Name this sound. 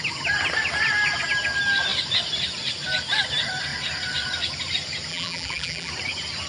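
rooster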